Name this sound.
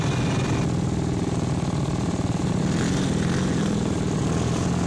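dune buggy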